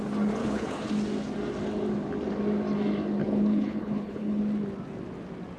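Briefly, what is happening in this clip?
Twin Mercury 300 R outboard motors running at speed, a steady drone over the hiss of hull spray and wind on the microphone.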